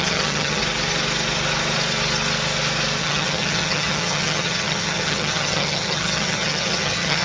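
V-Tex texture sprayer running steadily, its hydraulic motor turning in reverse so the pump rotor draws the new fluid tube in.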